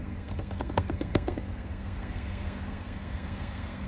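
Typing on a computer keyboard: a quick burst of about ten keystrokes lasting about a second, over a steady low hum.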